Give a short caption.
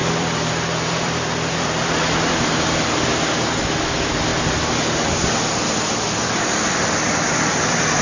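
Ocean surf washing over a lava-rock shore, a steady rushing noise.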